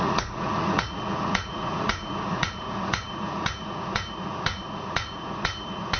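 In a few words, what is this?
hammer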